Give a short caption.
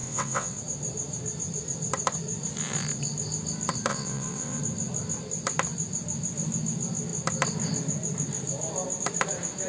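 Crickets chirping in a steady high trill.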